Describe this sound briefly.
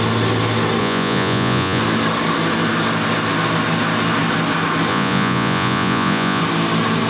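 Small electric flour mill (cyclone atta chakki) running while grinding wheat into flour, its belt-driven motor making a steady hum over an even rush of grinding and airflow.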